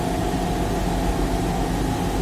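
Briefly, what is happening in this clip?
Steady machine hum over an even hiss, with a few faint held tones.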